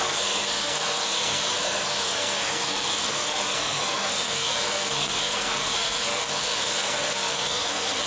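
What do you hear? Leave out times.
Vacuum cleaner running steadily, its hose nozzle held over a duck's feathers: a constant rushing hiss over a steady hum.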